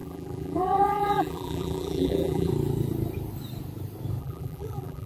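A long-tailed macaque giving one drawn-out coo call about a second in, then quieter low sounds for about a second, and a short faint coo near the end.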